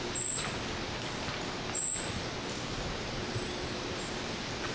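Outdoor ambience: a steady hiss, with two short, very high chirps from a small bird about a second and a half apart.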